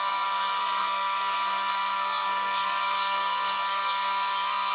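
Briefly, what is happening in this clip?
Electric heat gun running continuously.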